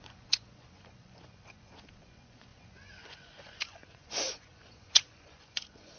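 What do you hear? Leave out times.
A man chewing papaya salad and raw vegetables with his mouth full.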